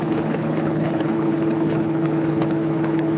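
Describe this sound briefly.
RAF 2000 GTX SE gyroplane's engine and propeller droning steadily in cruise flight, heard from the cockpit.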